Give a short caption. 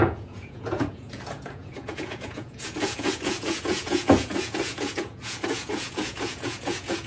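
Handling noises at an open dishwasher: scattered clicks and knocks of the detergent dispenser and plastic bottles.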